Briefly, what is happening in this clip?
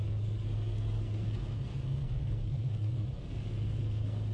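Inside the cabin of a 1997 Chevrolet Corsa Wind cruising on a highway in heavy rain: the engine drones steadily under an even hiss of rain and tyres on the wet road. The engine note steps up and settles back a few times.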